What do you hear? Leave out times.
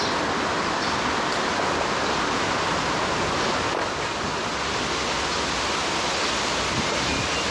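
Steady rushing outdoor noise, like flowing water.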